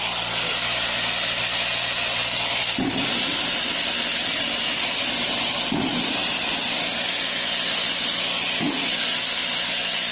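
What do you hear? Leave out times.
Wood-polishing tumbler ('pipoqueira') running steadily with a load of small wooden balls and wax: an even rushing noise over a low hum.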